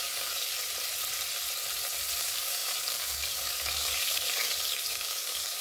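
Sliced onions and green chilli sizzling steadily in hot oil in an open pressure cooker, the oil already hot with whole spices frying in it.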